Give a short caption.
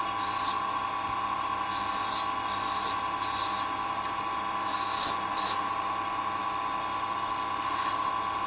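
Workshop tool sounds: short, irregular bursts of hissing or scraping over a steady high hum.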